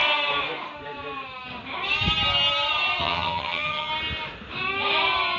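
A penned flock of merino sheep bleating, several animals calling over one another. The calls come in three spells: at the start, from about one and a half to three and a half seconds in, and again near the end.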